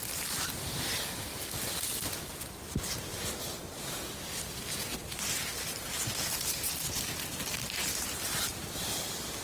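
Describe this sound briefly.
Footsteps and rustling through moss, dry leaves and twigs on a forest floor, in irregular swishes.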